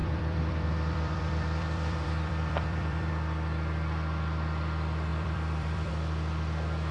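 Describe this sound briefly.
Liebherr LTM 1500 mobile crane's diesel engine running steadily at constant speed while the crane works its lattice jib, with a faint higher whine over the low drone.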